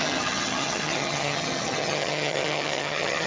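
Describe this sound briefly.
Pressurised steam from an electric steam boiler blasting out through an opened ball valve with a loud, steady hiss. This is a blowdown, which flushes rust, scale and sediment out of the boiler.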